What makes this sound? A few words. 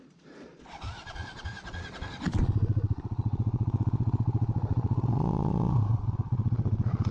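motorcycle engine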